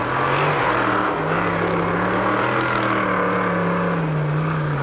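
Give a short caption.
Off-road vehicle's engine revving hard under heavy load while climbing a snowy hill, its pitch swinging up and down again and again as the wheels spin and grip.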